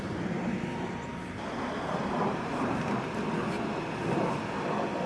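Steady whir of an inflatable bounce house's electric blower fan running.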